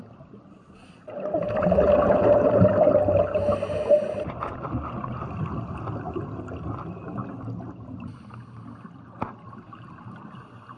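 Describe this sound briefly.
Underwater sound of scuba breathing: exhaled regulator bubbles gurgling and bursting at intervals.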